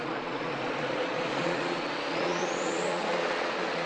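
Turbocharged diesel engine of a pro stock pulling tractor revving up hard as it starts a pull, with black smoke pouring from its stack. Its pitch climbs over the first three seconds with a high turbo whine rising alongside, then eases off a little near the end.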